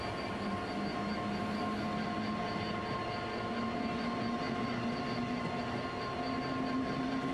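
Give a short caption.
First Great Western HST (InterCity 125) running past the platform: the coaches rumble over the track, with a steady high whine and a low note from the power cars' MTU diesel engines that rises in pitch as the train gathers speed.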